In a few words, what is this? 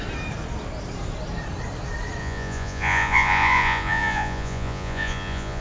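rooster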